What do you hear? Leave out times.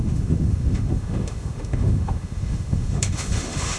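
Wind buffeting the microphone on an open boat: a dense, low rumble that rises and falls. A few brief higher-pitched noises break through.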